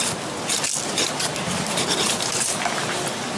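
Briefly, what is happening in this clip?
Knife butchering a raw plucked duck on a stone slab.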